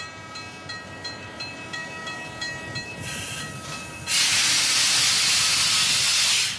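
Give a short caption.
Train rolling in with a low rumble and a steady high tone over it.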